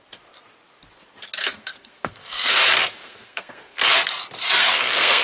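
Brother KH801 knitting machine carriage pushed across the needle bed knitting rows, a clattering mechanical sweep heard twice about a second apart after a few light clicks.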